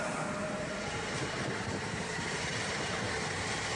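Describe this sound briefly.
Pesa Elf EN76 electric multiple unit passing close by.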